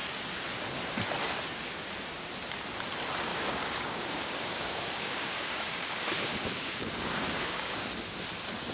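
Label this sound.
ocean waves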